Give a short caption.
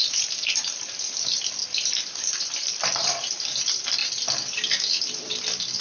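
Tortang dilis (anchovy and egg fritter) frying in hot oil in a steel wok: a steady sizzle full of fine crackles and pops.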